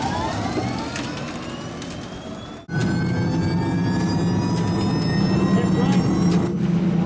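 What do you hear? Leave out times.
Nissan Leaf NISMO RC's electric motor and single-speed drive whining, rising steeply in pitch as the car launches from a standstill.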